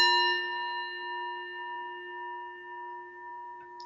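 A bell struck once, then ringing on with several clear tones that slowly fade.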